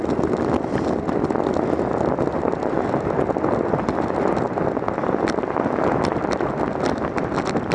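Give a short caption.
Wind and road noise on a bicycle-mounted camera's microphone as the bike rides along a street, with a constant light rattling.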